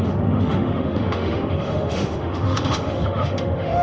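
Steady running noise inside a passenger train carriage, an even rumble and hiss. A faint steady hum comes in partway through, with faint voices in the background.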